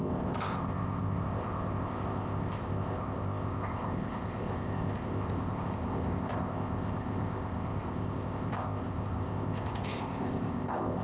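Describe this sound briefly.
Bakery machinery humming steadily.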